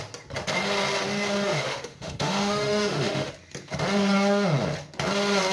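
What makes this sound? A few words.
hand blender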